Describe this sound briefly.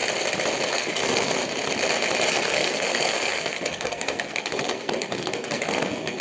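Dense, unbroken crackle of many firecrackers and fireworks going off at once, a steady din of overlapping pops and bangs.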